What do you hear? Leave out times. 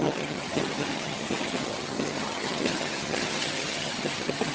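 Wind buffeting the microphone in gusts, over small waves washing onto shore rocks.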